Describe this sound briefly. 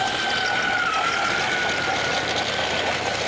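Small battery-powered motors of Trackmaster toy trains running with a steady whine that wavers slightly in pitch.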